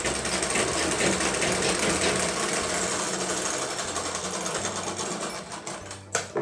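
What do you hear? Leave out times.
Preet sewing machine running at a fast, even stitch as the folded bottom hem of a trouser leg is sewn.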